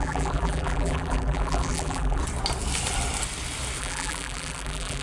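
Hot oil sizzling in a nonstick pan as oats dosa batter is ladled in. A sharp clink about two and a half seconds in, after which the sizzle grows brighter.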